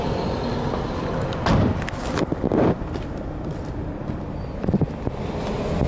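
Toyota RAV4 doors being worked: a door shuts with a loud thump about two seconds in, followed by a brief rattle of knocks, then another clunk just before five seconds as the side-hinged back door is opened.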